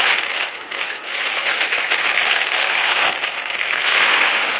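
Plastic packaging crinkling and rustling continuously as it is unwrapped by hand, with a few brief lulls.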